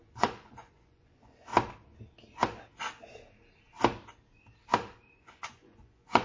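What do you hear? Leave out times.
Kitchen knife cutting burdock root on a plastic cutting board.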